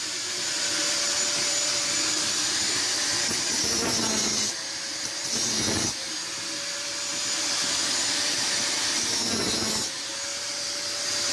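Handheld angle grinder running with a steady whine while its disc grinds a metal exhaust part, throwing sparks, with harsher bursts three times as the disc bites. Near the end the grinder is switched off and the whine falls as the disc spins down.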